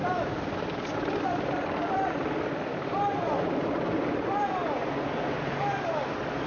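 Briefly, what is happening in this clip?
Crowd of people chattering over a steady mechanical drone.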